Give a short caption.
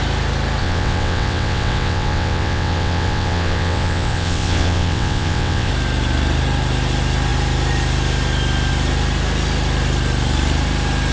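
The gas engine of a Hud-Son Oscar 336 portable bandsaw mill running steadily at working speed while the saw head is pushed along a log.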